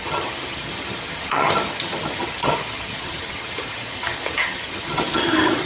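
Pliers snipping electrical wires at a wall switch box: a few sharp clicks, the loudest about one and a half seconds in and another a second later, then fainter clicks and a short rustle of wire near the end.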